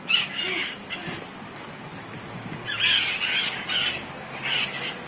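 Small green parrots perched on a storefront railing give high-pitched calls in two bunches, a short one near the start and a longer one from about two and a half seconds in.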